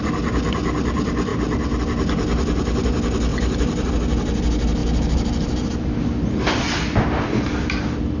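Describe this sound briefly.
4B graphite pencil shading lightly across sulphite paper, a soft, steady scratching.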